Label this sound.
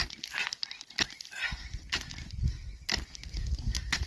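pickaxe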